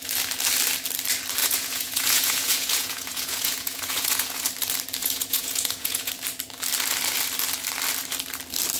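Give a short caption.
Small clear plastic bags of diamond-painting drills crinkling and rustling as they are handled, in irregular bursts, over a faint steady hum.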